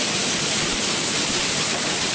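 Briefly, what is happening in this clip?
Loud, steady hiss of static-like noise that starts abruptly.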